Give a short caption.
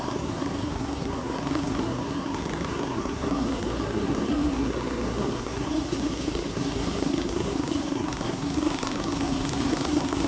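An engine running steadily at an even speed, a constant low hum with no change in pitch.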